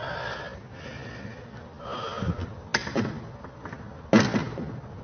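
A person breathing close to the microphone, with handling noise, a sharp click about three seconds in and a louder thump about four and a half seconds in.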